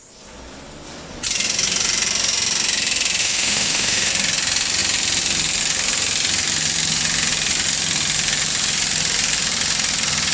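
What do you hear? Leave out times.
Pneumatic impact wrench running continuously on an old rear leaf-spring U-bolt nut, loosening it for removal. Faint handling knocks come first.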